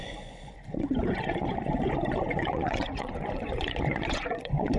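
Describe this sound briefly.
Scuba diver breathing through a regulator underwater.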